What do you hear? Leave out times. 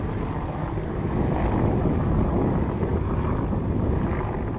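Military helicopter flying over, its rotor and engine noise fading steadily as it moves away.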